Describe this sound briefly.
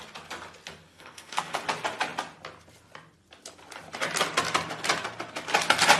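A pug puppy's claws scrabbling and clicking rapidly on a wooden parquet floor in three bursts.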